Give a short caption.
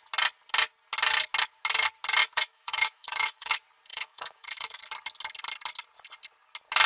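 Steel wood chisel pushed by hand through a clamped block of wood, paring out a curved recess.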